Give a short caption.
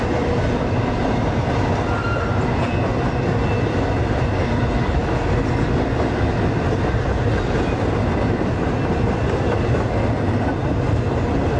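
Freight train of empty container well cars rolling past at speed: a steady rumble and clatter of steel wheels running over the rail joints.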